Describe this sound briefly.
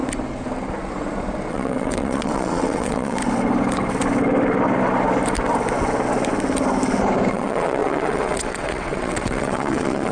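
Mil Mi-17 helicopter flying overhead: the steady, rhythmic chop of its main rotor over the drone of its twin turboshaft engines.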